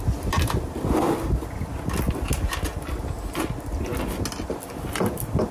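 Objects being handled on a desk: a few scattered light knocks and clicks over a low background rumble.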